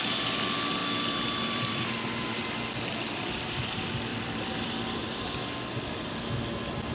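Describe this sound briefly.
Motor of a radio-controlled scale model of a Damen 3307 patrol boat running as the model cruises across the water, a steady whirring with its pitch shifting a few times.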